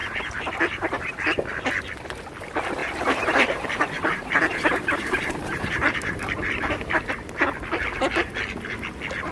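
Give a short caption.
A group of mallard ducks quacking and chattering rapidly, in spells that rise and fall with short lulls between them.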